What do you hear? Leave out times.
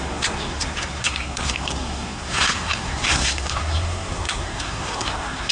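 Hands patting and smoothing wet mud on the wall of a dug hole: irregular sharp wet slaps and squelches, with a few longer smears.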